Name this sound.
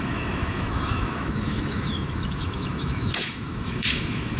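rifle shot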